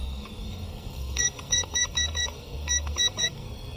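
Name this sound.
drone remote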